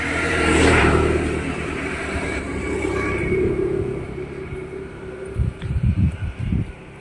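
A motor vehicle passing: its engine hum swells to its loudest about half a second in, then fades over the next few seconds. A few low rumbling thumps follow near the end.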